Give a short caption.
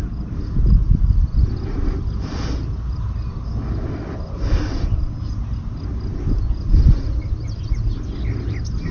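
Wind on the microphone: a low, uneven rumble with several louder gusts.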